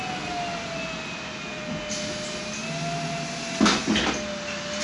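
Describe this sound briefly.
Voith DIWA automatic transmission of a MAN Lion's Classic CNG city bus whining over the engine's low running sound, heard from inside the bus. The whine falls in pitch, holds level.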